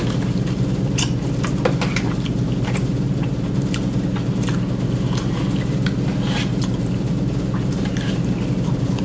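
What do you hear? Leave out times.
Eating sounds: chewing and mouth noises, with a fork scraping and clicking in an aluminium foil pan as scattered short ticks, over a steady low background hum.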